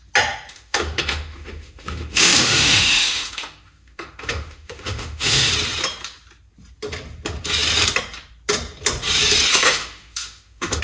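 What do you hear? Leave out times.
Cordless impact wrench with a 3/4-inch socket running in repeated short bursts, spinning the lug nuts off a trailer wheel.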